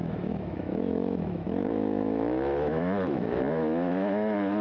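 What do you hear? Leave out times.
Motocross bike engine ridden hard around a dirt track, its pitch repeatedly climbing as the throttle opens and dropping back for shifts and corners. Heard from the rider's helmet.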